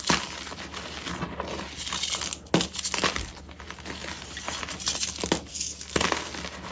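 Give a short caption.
Heart-shaped blocks of gym chalk being crushed by hand, crunching and crumbling into loose chalk powder that is squeezed between the fingers. A dense, irregular run of sharp crunches and crackles.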